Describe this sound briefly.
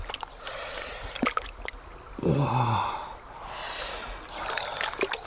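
Bare hands scooping and slapping wet mud and shallow river water, with irregular squelches, splashes and dripping.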